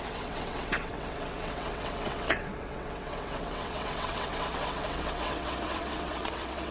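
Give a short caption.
Small electric motor of a homemade toy onion-seed thresher running steadily as it threshes.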